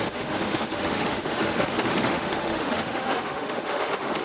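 Wooden roller coaster train running at speed along its track: a steady rattling rumble from the wheels and cars, with many sharp clacks.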